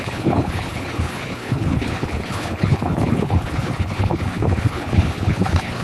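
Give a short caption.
Cardboard box and plastic-bagged parts being handled: irregular rustles and light knocks over a steady rushing background noise.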